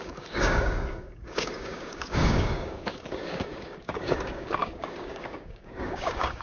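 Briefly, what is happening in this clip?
Irregular scrapes, clicks and knocks of boots and fishing gear on rough rock: a fishing rod, spinning reel and gaff being handled while the angler stands on the cliff edge.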